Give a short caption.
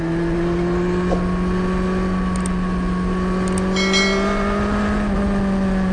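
Suzuki GSX-S 1000 GT's inline-four engine through a Yoshimura R77S slip-on exhaust, riding under load.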